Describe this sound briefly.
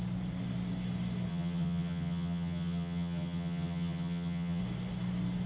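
Potter's wheel motor running with a steady low hum while a 9 kg clay jar turns on the wheel head.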